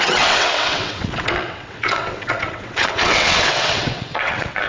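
Cordless power driver with a socket running in a series of short bursts, four in all, tightening the mounting bolts of a manual steering gear box to its bracket on a steel frame.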